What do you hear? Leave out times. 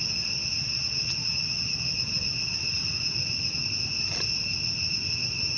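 Insects droning in a steady, unbroken high chorus, with a few faint clicks.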